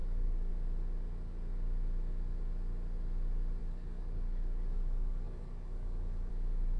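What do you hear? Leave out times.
Inside a Sotetsu 8000 series electric train car: a steady low rumble with a constant hum. There is no rising or falling inverter whine.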